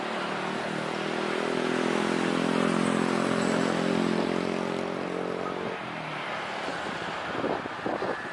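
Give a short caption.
Jet engines of a Jetstar Airbus A320 passing low on final approach.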